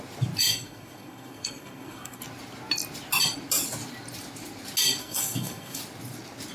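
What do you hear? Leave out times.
Metal spoon clinking and scraping against a ceramic bowl of noodle soup with meatballs, in a handful of short, separate clinks.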